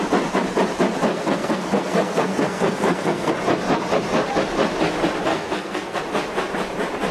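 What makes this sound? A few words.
steam locomotive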